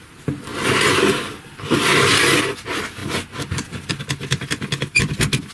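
Old rusty scissor car jack being worked by gloved hands: two rough scraping rustles, then a fast run of small metallic clicks and rattles as its screw is turned and the jack opens.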